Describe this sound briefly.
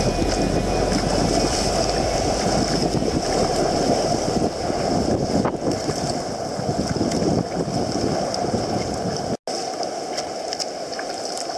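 Choppy sea water sloshing and splashing around a sea kayak's bow, with wind rumbling on the deck-mounted camera's microphone.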